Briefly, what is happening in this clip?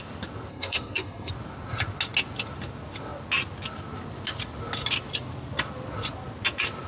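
Steel crankshaft timing-belt sprocket of a VW Crafter 2.0 TDI being wiggled back and forth on the crankshaft nose, giving irregular sharp metallic clicks and ticks.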